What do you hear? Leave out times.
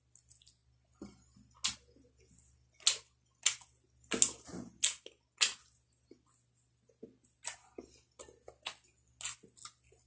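Close-miked eating sounds: a man chewing grilled tanigue (Spanish mackerel) and rice.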